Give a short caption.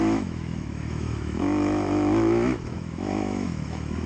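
Off-road dirt bike engine revving up and dropping back over and over as the rider works the throttle through the gears.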